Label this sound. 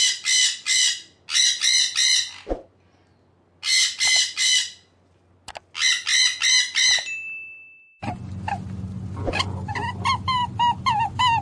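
underwater ambience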